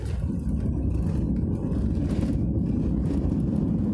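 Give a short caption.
An airliner touching down on the runway, heard from inside the cabin.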